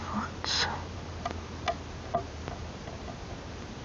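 A quiet room with handling noise: a short breathy rush just under a second in, then two sharp clicks about half a second apart near the middle, from holding and steadying the paper instruction sheet in front of the camera.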